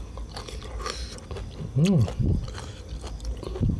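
A man chewing and biting food, with small wet clicks and crunches, and a short hummed vocal sound about two seconds in.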